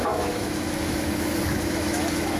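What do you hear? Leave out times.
Komatsu SK820 skid steer's diesel engine running steadily under hydraulic load, driving a rotating screening bucket that sifts soil through its mesh drum.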